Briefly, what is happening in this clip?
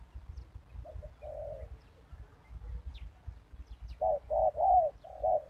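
A dove cooing in bouts of several quick coos, four bouts in all, with thin chirps of other small birds in the background.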